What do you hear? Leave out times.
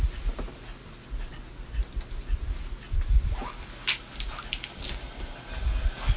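Handling noises close to the microphone.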